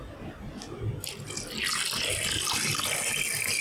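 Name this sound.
pouring liquid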